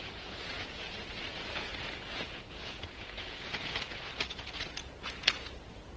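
Fabric of a Jack Wolfskin Exolight 1 solo tent rustling and crinkling as it is unrolled and unfolded by hand, with a few sharp clicks past the middle, one much louder than the others.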